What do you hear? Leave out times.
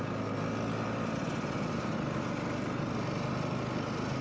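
Snowmobile engine running steadily while under way.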